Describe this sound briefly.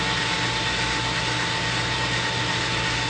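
Small cordless drill-driver spinning an electric fan's rotor shaft in its chuck while wet sandpaper is held against it to take off rust and burrs.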